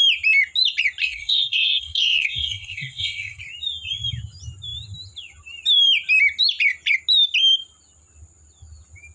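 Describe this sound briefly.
Oriental magpie-robin (kacer) singing.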